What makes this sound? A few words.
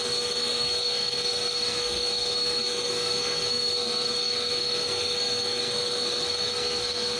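shop vacuum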